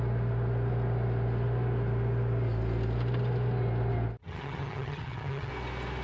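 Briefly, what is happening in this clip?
Bobcat skid steer's diesel engine running at a steady, unchanging throttle.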